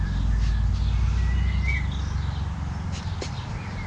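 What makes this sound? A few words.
vehicle engine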